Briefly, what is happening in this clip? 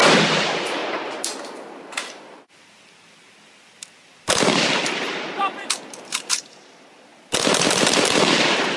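AR-15 semi-automatic rifle firing, each shot ringing out with a long echo.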